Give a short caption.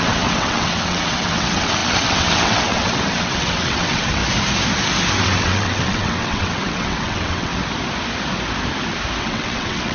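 Road traffic on a wet street.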